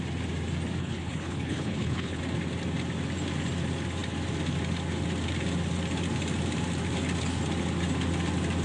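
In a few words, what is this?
combine harvester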